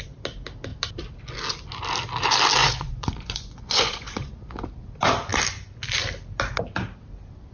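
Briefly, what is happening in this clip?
Small plastic craft containers being handled, with scattered clicks and taps of hard plastic. There are bursts of rattling as beads and pearls shift and pour.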